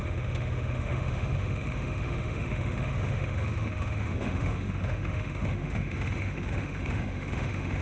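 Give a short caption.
Diesel engine of a JCB backhoe loader running under working load, its loudness swelling and easing as the machine digs and loads.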